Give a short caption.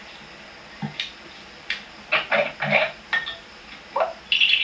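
Baking-prep sounds heard through a TV speaker.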